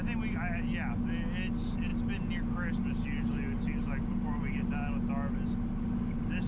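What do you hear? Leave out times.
John Deere tractor engine running steadily under load while towing a grain cart, heard from inside the cab.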